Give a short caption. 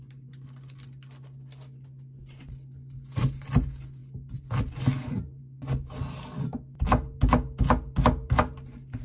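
Kitchen knife chopping on a cutting board.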